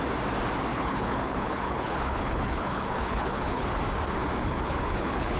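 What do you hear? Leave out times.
Jet engine noise from a Singapore Airlines Airbus A380 taxiing on its four Rolls-Royce Trent 900 engines at low thrust: a steady, dense rush with no sharp events.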